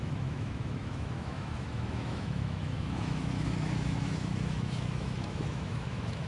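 Steady low rumble of outdoor background noise, with a few faint ticks near the end.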